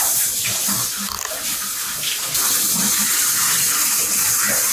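Water running from a kitchen tap into the sink, with a short knock about a second in.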